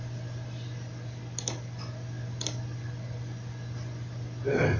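Two computer mouse clicks about a second apart over a low steady electrical hum, with a short soft rustle near the end that is louder than the clicks.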